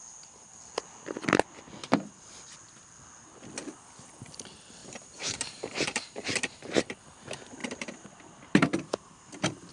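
Hands handling fishing tackle and bait close by: irregular clicks, knocks and rustles, clustered about one and a half seconds in, around the middle and near the end, over a steady high thin tone.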